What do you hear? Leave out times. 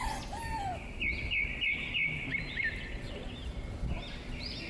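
Birds calling.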